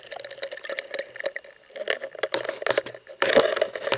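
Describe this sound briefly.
Muffled gurgling and sloshing of stream water heard through a submerged action camera, thick with small clicks and knocks against the housing.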